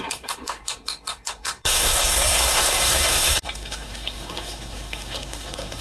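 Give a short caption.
Stir-fry cooking sounds.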